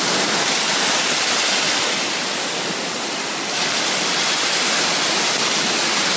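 Small ocean waves breaking and washing up a sandy beach: a steady hiss of surf that eases a little about two seconds in and builds again near four seconds.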